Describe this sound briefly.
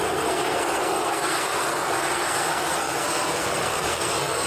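Boeing 737-800's CFM56-7 jet engines running at low taxi power, a steady rushing jet noise with a faint high whine.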